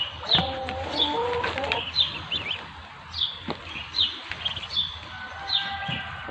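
Muscovy ducklings peeping while feeding: short, high peeps that fall in pitch, about one or two a second. A lower, longer call rises in pitch about half a second in.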